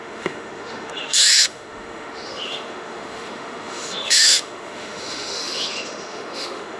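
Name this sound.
hissing bursts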